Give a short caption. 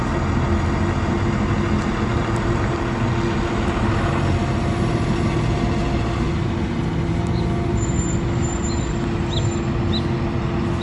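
NABI 40LFW hybrid-electric city bus pulling away from the stop and driving off.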